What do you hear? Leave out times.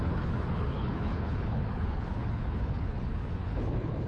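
Steady road traffic noise from cars passing along a busy city boulevard, a continuous rumble that swells and eases slightly.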